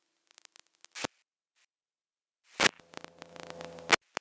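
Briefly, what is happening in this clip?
Crackling static from an aircraft headset and intercom feed. It cuts in and out abruptly in short bursts over a faint steady hum.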